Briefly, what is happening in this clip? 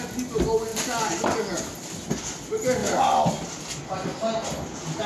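A man's voice shouting from a distance in short, faint, indistinct bursts. A few sharp clicks and rubbing come from the phone being handled against clothing.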